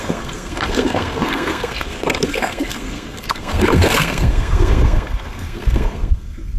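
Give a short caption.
Kayak being paddled on a river: irregular swells of splashing and sloshing water from the paddle and hull, with a low rumble of wind on the microphone.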